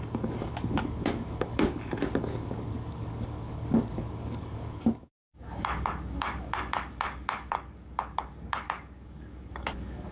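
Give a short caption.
A precision screwdriver driving small screws into a 3D-printed plastic axle frame: scattered light ticks and clicks.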